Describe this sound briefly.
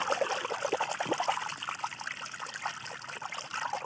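Water splashing and sloshing in a plastic tub as a hand swishes a plastic toy animal through it, with many small drips and plops.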